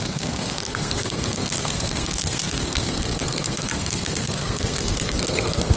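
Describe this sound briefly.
Lava flow crackling: an irregular run of sharp clicks and ticks as its cooling crust cracks.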